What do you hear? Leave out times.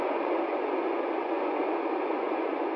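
Steady FM receiver hiss from a Kenwood TH-D74 handheld radio tuned to the AO-91 satellite's downlink, with no voice on the channel: open-squelch noise between transmissions. The hiss has a radio's narrow, tinny range with no deep bass.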